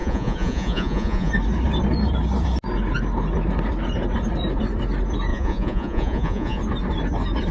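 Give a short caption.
Heavy diesel earthmoving machinery running steadily with a deep engine rumble. The tone and low hum change abruptly several times.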